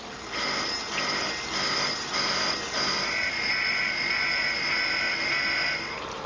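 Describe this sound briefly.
Water-cooled jade-carving grinder running.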